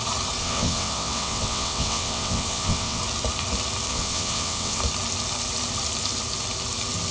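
Ginger, garlic and green chilli paste sizzling steadily in hot oil in a non-stick pan, with small scrapes and taps of a plastic spoon stirring it.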